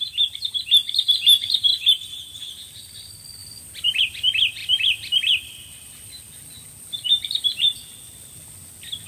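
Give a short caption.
Sooty-headed bulbuls (kutilang) calling in bouts of quick, bubbly chirps that rise and fall, with short pauses between phrases. The calls are a bird-trapping lure recording.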